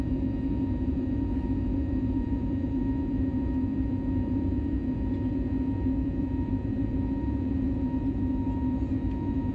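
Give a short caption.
Cabin noise of an Airbus A320neo with CFM LEAP-1A engines climbing after takeoff: steady, loud engine and airflow noise with a constant low drone and a thin steady whine above it.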